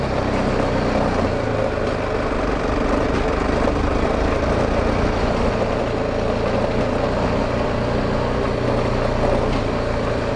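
BMW G310 GS motorcycle's single-cylinder engine running steadily under load as it climbs a steep slope.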